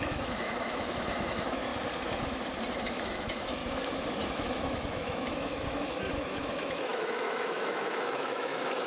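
Electric 1/10-scale RC rock crawler pulling a weight sled over dirt: its motors whine steadily while the tires spin and throw dirt. A low rumble underneath drops away about six and a half seconds in.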